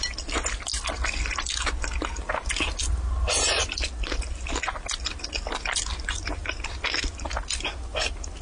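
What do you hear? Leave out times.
Close-miked eating sounds: a person chewing and crunching food in a dense run of wet crackles and clicks.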